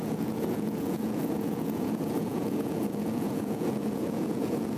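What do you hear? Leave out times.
Steady cabin noise of an Airbus A320 jet airliner in cruise: an even rush of engine and airflow noise with a steady low hum underneath.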